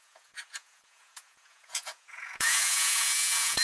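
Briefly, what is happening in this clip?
Hand tools cutting a center lap joint in a wooden board.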